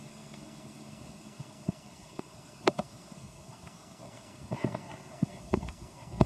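Sharp crisp clicks, a pair about three seconds in and a cluster near the end, as a long-tailed macaque bites and chews a green leaf. A faint steady low hum stops about one and a half seconds in.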